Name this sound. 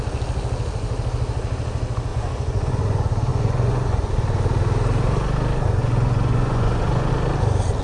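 motorcycle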